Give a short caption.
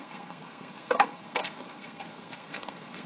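Split firewood being loaded into a small sheet-metal tent stove: faint scattered clicks and crackles.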